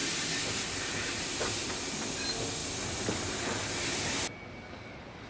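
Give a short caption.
Steam locomotive running, heard from its wood-loaded tender: a steady hiss and rumble broken by sharp clicks of the wheels over rail joints.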